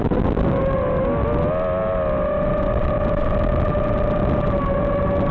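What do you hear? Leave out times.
FPV model aircraft's motor and propeller whining steadily over heavy wind rush, heard from on board.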